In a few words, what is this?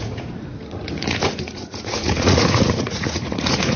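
plastic bag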